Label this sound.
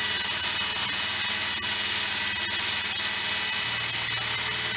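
wire wheel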